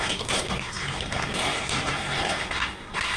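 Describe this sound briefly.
Close-miked chewing of a shawarma.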